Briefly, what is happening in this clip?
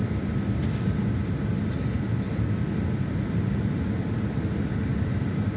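Steady cabin noise inside a Boeing 787-9 airliner in descent: an even low rumble of the engines and the air rushing past the fuselage, with a faint steady whine above it.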